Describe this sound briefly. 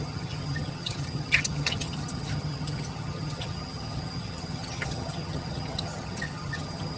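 Hands patting and smoothing wet mud, with irregular wet slaps and squelches.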